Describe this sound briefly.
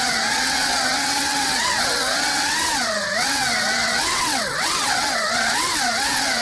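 GEPRC Cinelog 35 cinewhoop drone in fast flight: its brushless motors and ducted 3.5-inch propellers make a loud buzz that wavers up and down in pitch with the throttle.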